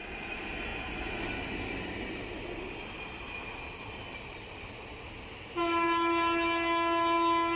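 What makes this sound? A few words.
train horn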